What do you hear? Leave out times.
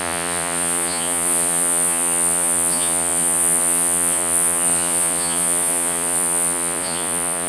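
High-pitched insect drone that swells and fades in two long waves, over a steady rush of surf, with scattered short chirps.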